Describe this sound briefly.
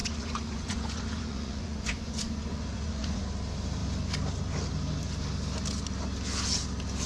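A drain jetter's engine runs with a steady low drone.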